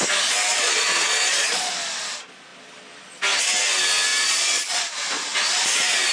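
Angle grinder grinding metal pipe, the motor's whine wavering in pitch as the disc bites and eases. It cuts out abruptly about two seconds in and starts again a second later.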